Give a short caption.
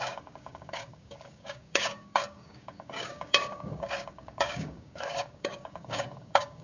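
Metal spoon stirring and scraping in a metal frying pan.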